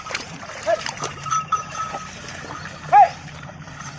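Bullocks' hooves and the cart's wheels splashing through flooded paddy mud, with two short, sharp calls, the louder one near the end.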